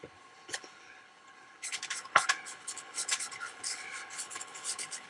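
Fingertip rubbing dry pastel chalk onto the painted plastic wing of a scale model aircraft, fading the decals. The faint, dry scratching strokes begin about one and a half seconds in, after a near-silent start with a single light tick.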